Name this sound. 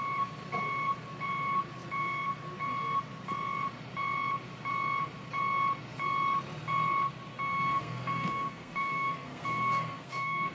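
backup alarm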